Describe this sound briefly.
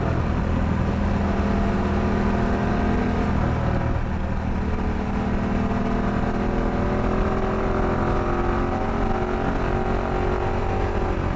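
Ducati Diavel's L-twin engine pulling under way at road speed, heard from the rider's seat.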